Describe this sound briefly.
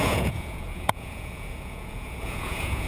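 Wind rushing past the open door of a jump aircraft in flight, mixed with the aircraft's engine noise on the camera microphone. The noise swells and drops several times.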